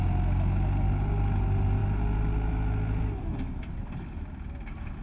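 Diesel tractor engines working under load as one tractor tows another that is hauling a loaded trailer through soft, rutted soil. About three seconds in, the engine note glides down and the sound drops and grows quieter, with a few light knocks after it.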